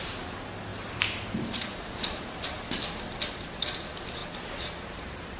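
Light, irregular metallic clicks, about a dozen over three or four seconds, as a small hand tool works the adjusting nut of a roller rocker arm on a big-block Chevy cylinder head to set valve lash.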